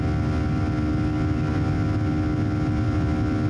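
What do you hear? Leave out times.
Boeing 737-800's CFM56-7B jet engines running steadily, heard from inside the passenger cabin: a loud, even drone with several held tones over a deep rumble.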